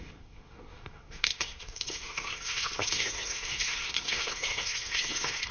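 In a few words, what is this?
water tap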